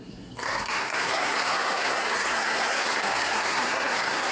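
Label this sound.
applause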